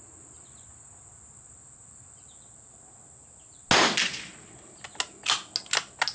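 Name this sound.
rifle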